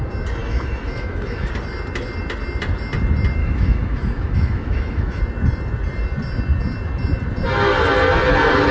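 Grade-crossing bell ringing in regular strokes over a low rumble; about seven and a half seconds in, a diesel locomotive's air horn starts a long blast.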